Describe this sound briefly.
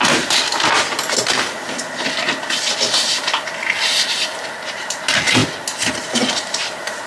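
Rustling and knocking from hands-on floor building: plastic sheeting crinkling and timber and chipboard being handled and set in place.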